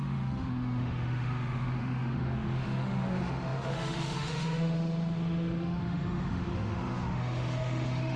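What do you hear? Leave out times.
GT3 race cars' engines at racing speed going past, several at once. The engine pitch steps up and down through gear changes, loud and continuous.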